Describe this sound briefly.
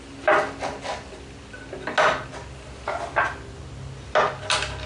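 Hand tools and small metal parts clinking and knocking against the aluminum plates of a CNC router's Z-axis carriage as it is bolted together. Irregular clicks and taps.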